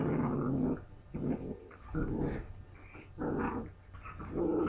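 Two puppies, a Doberman and a blue nose pit bull, growling while they play-fight, in about five short bursts spread across the few seconds.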